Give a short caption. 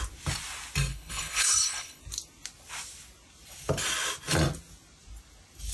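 Kitchen knife slicing through raw tuna steak and meeting a bamboo cutting board: several separate cuts, each a short rasping stroke ending in a light knock on the wood.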